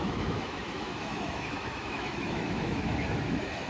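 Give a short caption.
Train running past on the rail line.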